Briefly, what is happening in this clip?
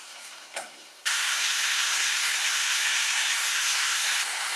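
Sugar syrup heating in a frying pan on a gas burner, giving a steady hiss.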